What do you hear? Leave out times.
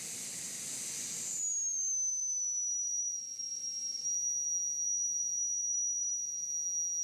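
Model steam engine's boiler whistle blowing with a rush of steam hiss, its pitch changing as the valve is opened by different amounts.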